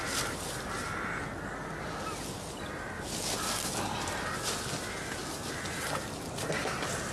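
Crows cawing several times, faint, with some crackling and rustling of dry undergrowth in the middle and near the end.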